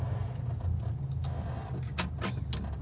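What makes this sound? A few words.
ratchet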